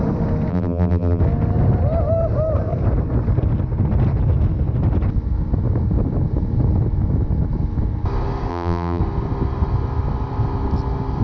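Yamaha 40 hp outboard motor running at speed, with water rushing and wind buffeting the microphone. The engine note shifts abruptly twice, about five and a half and eight and a half seconds in.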